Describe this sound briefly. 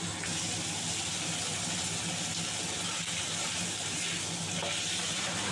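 Chicken pieces, sliced Chinese sausage and shallots sizzling faintly in a wok.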